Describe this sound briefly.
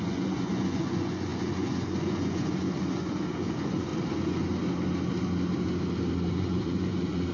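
Kubota DC-70 rice combine harvester's diesel engine and machinery running steadily at a constant level while harvesting.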